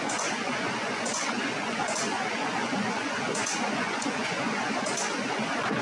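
Scattered clicks of a computer keyboard and mouse, about six single clicks a second or so apart.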